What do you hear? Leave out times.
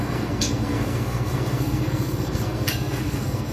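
City bus engine running close by with a steady low hum, with scattered sharp clicks over it.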